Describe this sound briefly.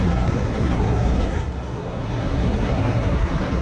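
Motorcycle engine running with road noise.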